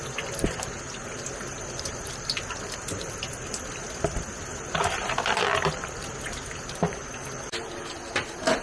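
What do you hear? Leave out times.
Water dripping and trickling, with scattered light clicks and taps.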